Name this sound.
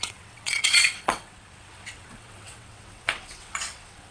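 liquid pouring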